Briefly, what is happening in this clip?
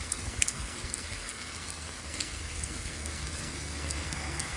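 Steady rain falling on the leaves and soil of an orchard, with scattered single drops striking sharply close by.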